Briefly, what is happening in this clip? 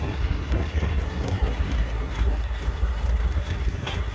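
Heavy dump truck engines running in a convoy, heard as a steady low rumble.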